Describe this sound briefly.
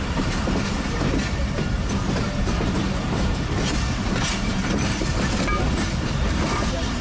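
Passenger train coaches running along the track, a steady low rumble with many rapid, irregular clicks and clatters from the wheels crossing rail joints and points.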